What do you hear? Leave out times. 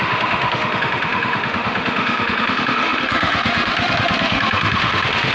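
Diesel engine of a two-wheel hand tractor running steadily under load as it ploughs through flooded paddy mud, with a rapid, even firing beat.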